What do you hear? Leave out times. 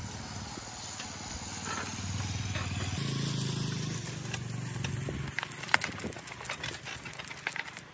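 A vehicle's motor running with a low steady hum as it moves off over a rough dirt road.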